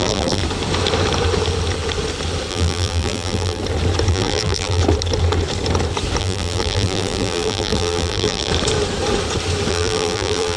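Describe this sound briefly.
Mountain bike ridden at speed over dirt track and forest singletrack: wind rumbling on the microphone over the steady roll of tyres on dirt, with sharp clicks and rattles from the bike now and then.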